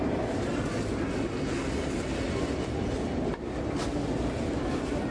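Supermarket checkout-area ambience: a loud, steady, low rumbling din of the hall, with a couple of short clicks about three and a half seconds in.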